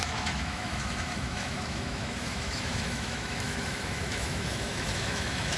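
Steady low outdoor rumble with a faint hiss above it, with no distinct events.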